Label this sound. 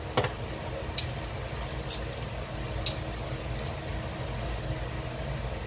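measuring spoon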